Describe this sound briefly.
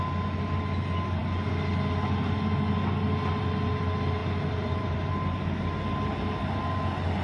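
Hitachi hydraulic excavator's diesel engine running steadily under load as it digs a ditch: a low drone with a thin, steady high whine above it and a few faint knocks.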